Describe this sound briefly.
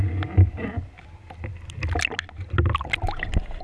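Water rushing against a camera mounted on the front of a wakeboard as the board skims the lake under tow.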